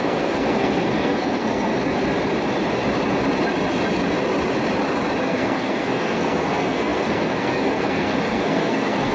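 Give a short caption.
Mixed freight train's cars rolling past close by: a steady, unbroken rumble and rattle of steel wheels on rail, with faint steady high ringing over it.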